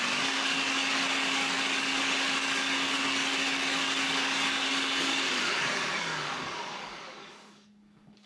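Countertop blender motor running steadily as the whipped cream breaks into butter and buttermilk, then dying away over the last few seconds.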